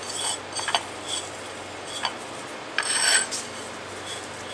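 Fingers rubbing and scraping a spice paste of mixed spices, turmeric, lemon and garlic around a ceramic plate, with a longer rasping scrape about three seconds in. Light, regular ticks about twice a second run underneath.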